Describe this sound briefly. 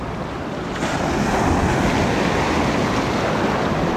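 Surf washing and foaming over a shallow rocky reef.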